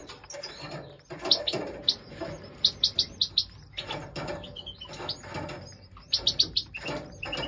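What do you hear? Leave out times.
Goldfinches chirping while the nestlings are fed at the nest.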